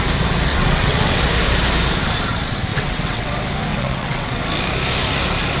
in the traditional market, vendors selling sound, traffic sound
Taoyuan City, Taiwan, 4 January 2018, 09:12